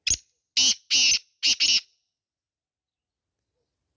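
Black francolin calling: a short harsh note followed by four louder, grating notes in quick succession, all within about two seconds.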